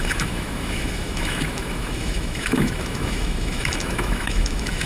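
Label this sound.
boat paddle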